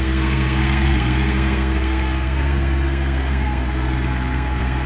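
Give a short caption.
Small 14 hp diesel engine of a Stag SE12 Plus mini excavator running steadily while its hydraulics work the arm and bucket.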